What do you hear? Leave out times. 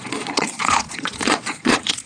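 Close-up crunching bites and chewing of crispy fried chicken coated in cheese-style seasoning powder, a dense run of crisp crackles that comes and goes with each bite.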